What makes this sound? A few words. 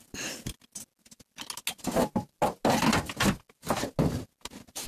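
sheet metal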